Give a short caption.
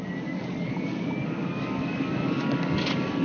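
Airliner jet engines heard from inside the cabin during the takeoff run.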